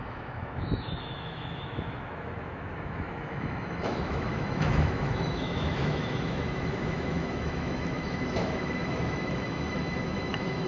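Linimo HSST maglev train pulling into the station, a steady rushing hum that grows louder as it comes alongside. A thin, steady high whine joins about four and a half seconds in, with a few sharp clicks.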